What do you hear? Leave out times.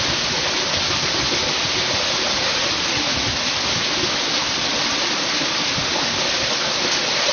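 Waterfall's falling water rushing steadily, an even hiss that does not change.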